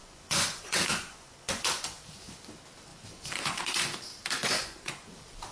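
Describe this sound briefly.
Tegu magnetic wooden blocks clacking against one another as they are handled and snapped together: a run of sharp wooden clicks in irregular clusters.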